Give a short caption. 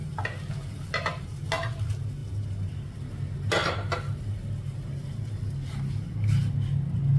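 A dozen or so sharp, scattered clinks and knocks of a plate and utensils against a large aluminium stockpot as dried fish is tipped into the broth and stirred, over a steady low hum.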